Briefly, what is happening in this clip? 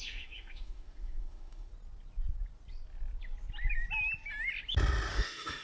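Birds chirping.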